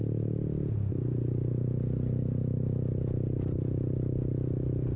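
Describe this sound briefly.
Yamaha MT-15's 155 cc single-cylinder engine running under way through an aftermarket Akrapovic exhaust. Its pitch rises and falls several times as the throttle opens and closes.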